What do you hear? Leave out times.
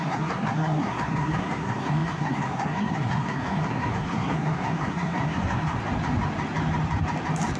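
Steady low hum of background noise.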